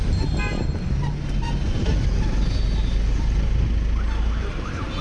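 Bajaj Pulsar UG3 motorcycle's single-cylinder engine running under way in city traffic, a steady low rumble mixed with road noise. A short toot from a horn in the traffic sounds about half a second in.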